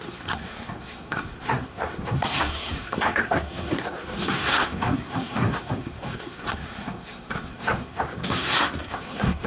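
Hands kneading a large batch of shaggy samsa dough in a metal basin: irregular squishing, rubbing and scraping against the bowl, with louder rustling pushes about four and a half and eight and a half seconds in.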